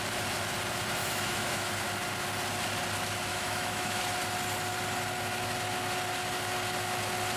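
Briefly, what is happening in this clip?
Tractor engine running steadily under load, driving a PTO forestry mulcher whose rotor grinds standing poplars into the ground.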